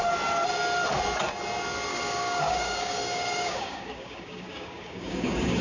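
Hydraulic forging press running with a steady whine for about four seconds, with two sharp metallic clanks about a second in. It fades, then a low steady hum sets in near the end.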